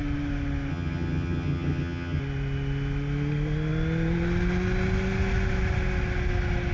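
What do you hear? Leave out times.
2005 Yamaha FZ1's inline-four engine breathing through a Dan Moto aftermarket exhaust while being ridden.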